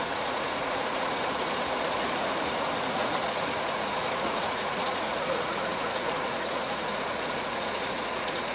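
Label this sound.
dump truck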